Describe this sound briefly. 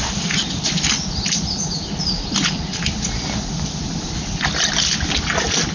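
Irregular water splashes and sloshing at the lake margin around a landing net as a hooked fish is played in close.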